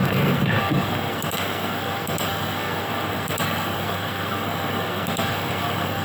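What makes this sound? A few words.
computer mouse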